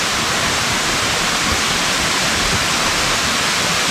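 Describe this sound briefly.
Steady rushing hiss of running water from a nearby waterfall.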